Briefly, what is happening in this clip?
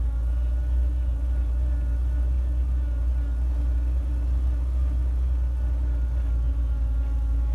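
Land Rover Series II engine running steadily as the vehicle drives along at low speed, heard from inside the cab with a heavy low rumble.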